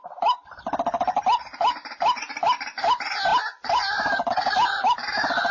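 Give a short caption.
White-breasted waterhen calls.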